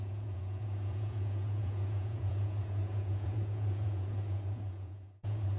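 Steady low mechanical hum with a faint hiss, fading and dropping out for a moment about five and a half seconds in, then resuming.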